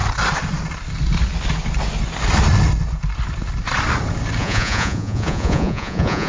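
Wind rumbling on a moving body-worn microphone while edges scrape through snow in a series of turns, a hissing scrape about every one to three seconds.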